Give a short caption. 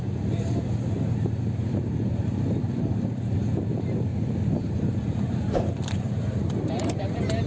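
Lamborghini Huracán's V10 engine running at a steady low idle as the car rolls slowly, with no revving.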